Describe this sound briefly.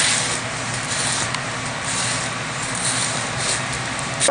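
Chinese cleaver dicing half an onion on a plastic cutting board.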